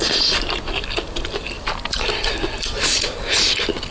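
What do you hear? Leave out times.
A person eating noodles from chopsticks.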